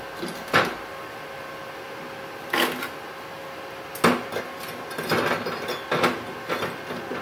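Short, sputtering strikes of a MIG welding arc from a MultiPro MIG-MMA/TIG 160 inverter welder, running solid wire under argon at 85 A and 7.5 V. There are three brief strikes, then a stuttering run of about two seconds, over the machine's steady whine. The voltage is too low for the wire to melt properly.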